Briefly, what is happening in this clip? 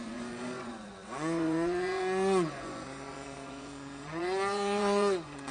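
A radio-controlled model airplane's motor and propeller. The throttle is repeatedly opened and closed, so the pitch keeps rising and falling.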